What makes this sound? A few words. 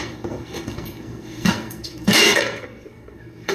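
pot lid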